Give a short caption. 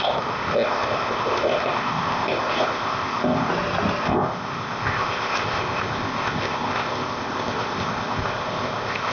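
Corn and butter heating in an enamelled cast-iron pot beside a pot of water coming to the boil, a steady low sizzle under it, while salt and pepper go in.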